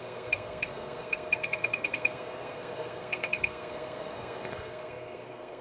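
Maker Select 3D printer's control knob being turned to feed filament, giving short high pips: a few single ones, then a quick run of about eight, then four more. Under them is the steady hum of the printer's cooling fan.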